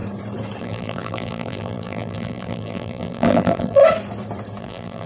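Metal pot of kebabs in simmering masala gravy being shaken on the stove: a steady wet sloshing, with two sharp knocks of the pot about three and a half and four seconds in.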